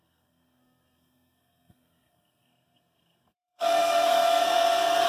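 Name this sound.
cooling fans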